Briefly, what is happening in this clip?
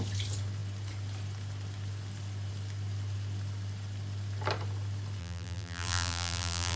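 Dried anchovies and chilli paste (sambal) sizzling in a wok as they are stirred with a wooden spatula.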